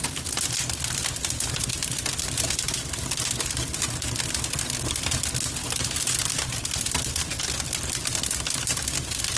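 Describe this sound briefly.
Wood fire burning in a fireplace, crackling with many small irregular pops and snaps over a low steady rumble.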